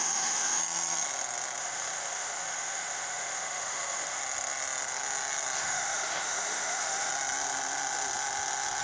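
HPI Firestorm nitro RC truck's small glow-fuel engine idling steadily, dropping to a lower, quieter idle about a second in. Near the end it is blipped in a quick rev that rises in pitch.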